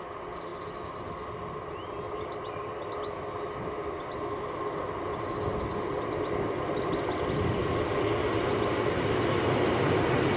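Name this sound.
train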